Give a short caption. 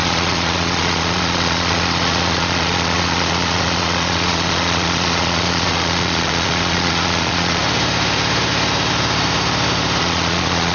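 Air-cooled 36 hp Volkswagen flat-four engine running steadily at a high idle set near the red line, driving its belt-driven alternator under a heavy electrical load of over a kilowatt.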